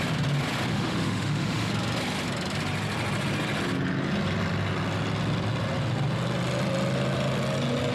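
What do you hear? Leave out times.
Engines of several old pickup trucks in a demolition derby running and revving, their pitches rising and falling and overlapping over a constant noisy background.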